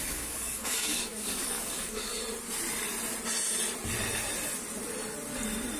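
A wild honey bee colony humming faintly, with three short hissing surges: the colony being disturbed.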